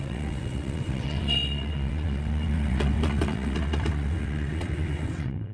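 Street traffic: a motor vehicle runs past close by with a low rumble, and a short horn toot sounds about one and a half seconds in. A few light clicks come in the middle, and the sound fades out near the end.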